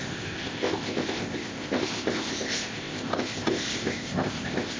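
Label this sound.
freight train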